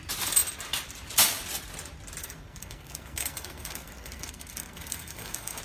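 Empty metal wire shopping cart being pushed over pavement: the wheels roll with a low rumble while the wire basket rattles and clanks irregularly, the sharpest clank about one and a half seconds in.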